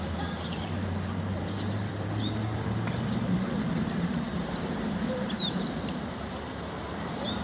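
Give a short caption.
Meadow buntings calling: a long run of short, very high-pitched calls repeated many times, with a few quick falling notes among them, over a low steady hum.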